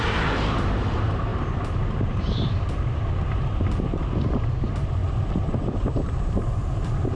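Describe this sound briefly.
Steady wind noise on the microphone of a moving bicycle, with road noise underneath.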